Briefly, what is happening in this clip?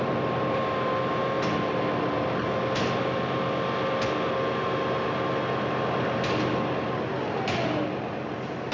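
Heavy forge machinery.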